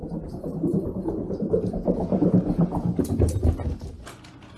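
A small dachshund's paws galloping on carpet in a quick patter, growing louder as it nears and loudest about three and a half seconds in, then fading.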